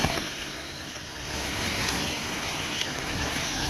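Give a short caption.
Steady rain falling on a wet street.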